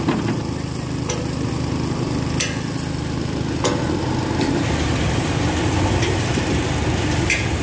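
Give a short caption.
JCB 3DX backhoe loader's diesel engine running steadily, with a few sharp knocks and clanks over it.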